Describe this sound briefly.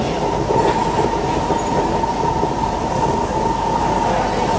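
Inside a Siemens C651 metro train car under way: the steady rumble of the wheels and running gear.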